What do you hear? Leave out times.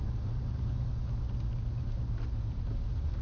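Steady low rumble of a car driving on a wet road, heard from inside the cabin.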